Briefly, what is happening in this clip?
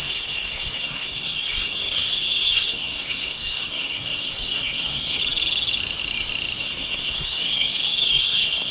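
A chorus of several insects calling at once.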